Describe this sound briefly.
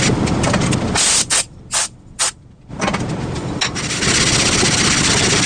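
Aluminum plate rubbed back and forth by hand on sandpaper taped flat to a cast-iron table-saw top: a steady rasping scrape as the plate's surfaced face is lapped smooth to take out the machining lines. The sanding stops for short pauses, with a few brief, sharp, louder noises in between.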